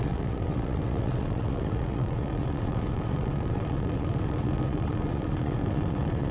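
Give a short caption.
Peterbilt 362 cabover's Caterpillar diesel idling steadily, heard from inside the cab. The air system is aired up and the truck is ready to move.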